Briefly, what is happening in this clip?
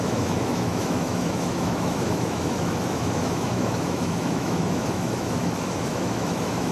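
Rain falling steadily, an even hiss.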